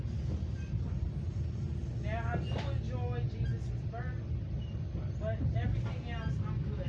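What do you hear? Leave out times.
Steady low rumble of a moving commuter train heard from inside the passenger car, with indistinct voices coming and going over it.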